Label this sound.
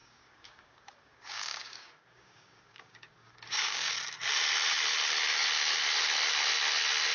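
cordless ratchet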